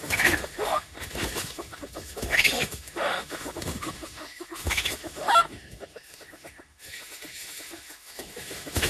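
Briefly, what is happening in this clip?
Red junglefowl roosters clucking in short calls.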